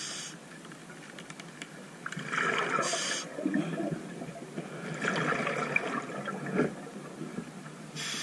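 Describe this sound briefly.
Scuba diver breathing underwater through a regulator.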